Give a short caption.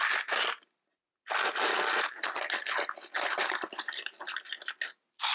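Loose coins, keys and small metal odds and ends clinking and jingling as a hand rummages through a junk drawer.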